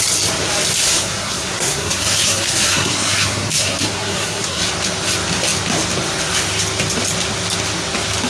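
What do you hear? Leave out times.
Soaked basmati rice pouring into a pot of boiling stock.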